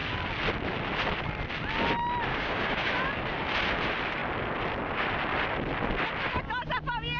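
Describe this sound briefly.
A jet ski under way: wind buffeting the microphone and rushing water noise, with the watercraft's engine droning steadily underneath.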